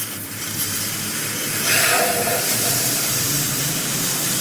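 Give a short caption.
Oxy-acetylene torch hissing steadily as it heats and cuts the steel at the cracked spindle of a truck's rear axle housing. Under it runs a low hum, with a few short louder bursts.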